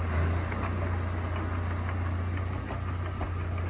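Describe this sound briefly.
Komatsu D31A bulldozer's diesel engine running with a steady low drone, its level rising and falling slightly.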